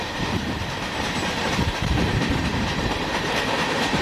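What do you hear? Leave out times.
Freight cars of a long mixed freight train rolling past at close range: a continuous steel-wheel rumble with the clickety-clack of wheels over the rail joints and scattered knocks.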